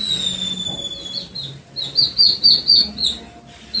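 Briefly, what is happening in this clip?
Songbird singing: several phrases of clear whistled notes and fast runs of repeated chirps.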